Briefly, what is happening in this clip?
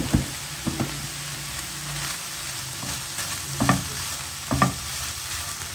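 Diced boiled chicken frying in a nonstick pan.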